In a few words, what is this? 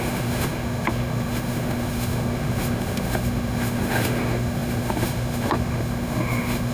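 hex key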